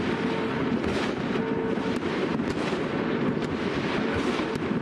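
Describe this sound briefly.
New Year's Eve fireworks: a dense, continuous run of bangs and crackles from rockets and bursting shells, with no pause.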